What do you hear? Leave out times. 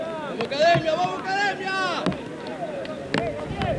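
Players shouting across an outdoor football pitch.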